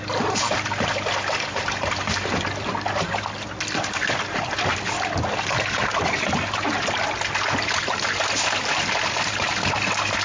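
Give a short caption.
Water splashing and sloshing in a plastic kiddie pool as a Jack Russell terrier wades through it, in quick, irregular splashes and drips.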